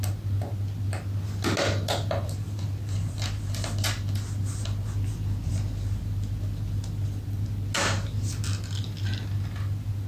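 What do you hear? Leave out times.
Small precision screwdriver and metal parts of an opened 2.5-inch laptop hard drive, making faint scattered ticks and scrapes.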